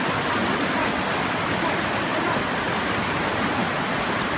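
Shallow rocky river rushing steadily over boulders and riffles, a constant even rush of water.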